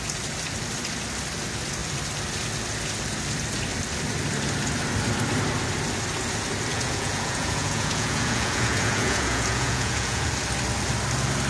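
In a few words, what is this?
rain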